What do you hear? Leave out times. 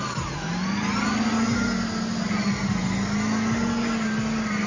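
A truck engine revving hard, held near the top of its revs.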